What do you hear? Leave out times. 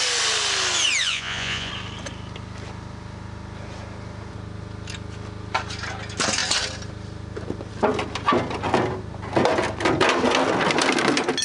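Angle grinder cutting through the seized seat-box fixings on a Land Rover Series 3 body in two long cuts, each ending with the disc spinning down in a falling whine.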